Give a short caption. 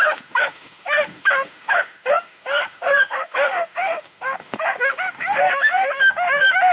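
A pack of beagle-type hounds baying and yelping continuously, many voices overlapping in a rapid chorus: the pack is giving tongue while running a scent trail.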